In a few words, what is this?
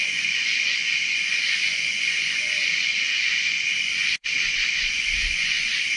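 insects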